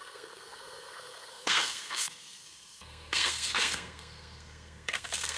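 Compressed-air water-bottle rocket launching. About two seconds in, the cork blows out of the pressurised bottle with a sharp pop and a short rush of air and water. A noisy rustling burst follows a second later, and a sharp knock comes near the end.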